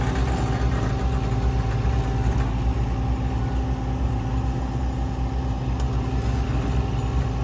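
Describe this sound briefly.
Heavy diesel engine idling steadily, low and unchanging.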